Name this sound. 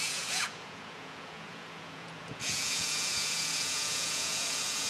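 power ratchet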